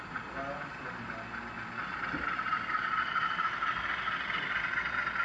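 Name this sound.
model train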